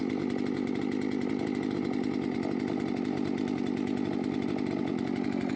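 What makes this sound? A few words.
chainsaw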